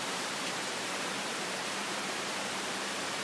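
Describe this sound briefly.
Steady rain falling on palm fronds and grass: an even, unbroken hiss.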